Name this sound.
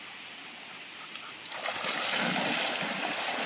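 water splashing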